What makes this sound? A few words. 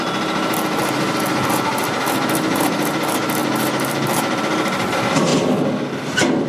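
engine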